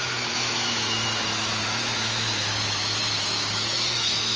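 Super stock pulling tractor's turbocharged diesel engine running steadily, with a strong, even hiss over its low tone.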